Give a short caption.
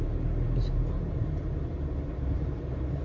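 Car engine and road noise heard from inside the cabin while driving slowly, a steady low rumble that shifts a couple of times as the speed changes.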